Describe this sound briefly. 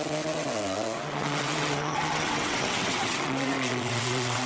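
Peugeot 208 rally car engine pulling hard through the gears: its pitch climbs and drops sharply at each shift several times over.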